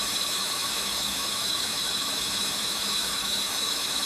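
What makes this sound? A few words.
impact wrench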